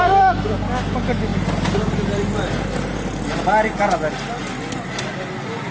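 An engine running steadily under people talking, its low rumble fading out about four seconds in; a few faint ticks follow near the end.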